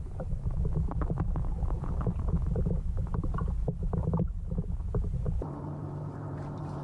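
Water heard through an underwater camera: a dense, muffled rumble with rapid crackles and clicks. About five seconds in it gives way to a steady low hum of even tones.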